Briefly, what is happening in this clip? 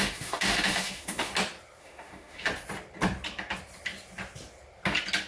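Irregular clunks, knocks and light rattles as a power-lift windshield is handled and set against a Can-Am Maverick side-by-side's roll cage.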